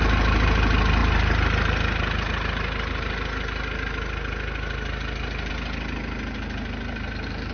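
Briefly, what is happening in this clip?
Case 1845C skid steer's diesel engine running loudly.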